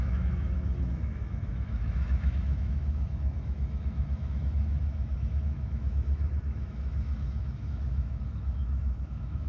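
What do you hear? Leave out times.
Steady low rumble of a distant diesel locomotive.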